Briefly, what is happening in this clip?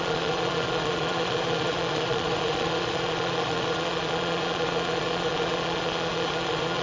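Steady electrical hum with faint hiss and nothing else, a low tone with a higher one above it holding unchanged throughout.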